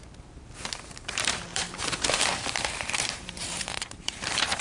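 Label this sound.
paper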